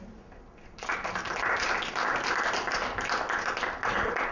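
Audience applauding, starting about a second in and going on as a dense patter of clapping.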